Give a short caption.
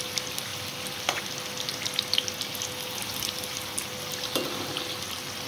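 Samosas deep-frying in hot oil in a stainless steel pot: a steady sizzle thick with small crackles and pops. A few light knocks come from a slotted spoon turning them, and a faint steady hum runs underneath.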